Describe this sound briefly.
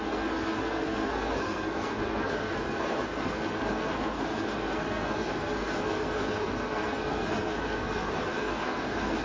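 Running noise of a mining-railway locomotive in motion, heard from inside its cab.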